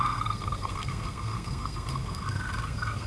水上巷, 南投縣埔里鎮桃米里 - Frogs chirping
Prior to the recording and live sound of frogs
Zoom H2n MS+XY